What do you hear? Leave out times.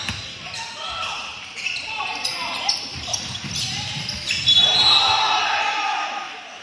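Indoor basketball game: a ball bouncing on a hardwood gym floor amid players' and onlookers' voices, echoing in a large hall, with a few short high squeaks.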